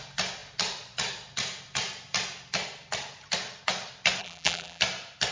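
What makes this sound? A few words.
container opening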